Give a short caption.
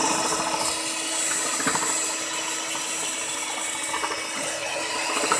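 Electric hand mixer running, its twin wire beaters whipping cream in a plastic bowl: a steady motor hum with the beaters rattling against the bowl.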